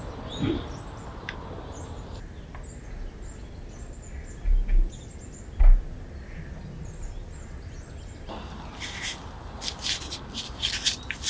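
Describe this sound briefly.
Hoof knife blade shaving and cutting into a soft block, a scratchy scraping broken by sharp clicks and knocks.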